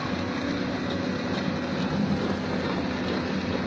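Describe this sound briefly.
Excavator-mounted rotary drum cutter grinding into rock: a steady, dense mechanical noise from the spinning pick-studded head and the machine driving it.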